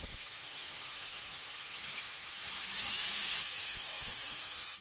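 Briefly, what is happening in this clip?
Electric angle grinder running against a granite door frame: a loud, steady grinding hiss with a high motor whine.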